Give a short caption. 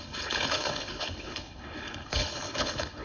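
Footsteps and rustling through forest leaf litter and brush, with twigs snapping.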